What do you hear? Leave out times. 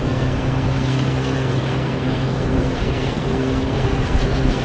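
A motorboat engine running steadily.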